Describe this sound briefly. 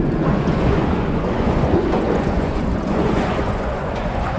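Steady sloshing and splashing of someone wading through shallow water in a concrete culvert.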